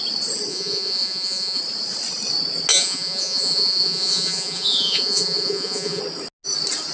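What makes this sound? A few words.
insects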